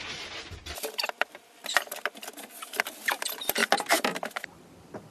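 A scraping slide, then a fast, irregular clatter of clicks and knocks as a large sheet of plywood is handled and shifted, stopping abruptly near the end.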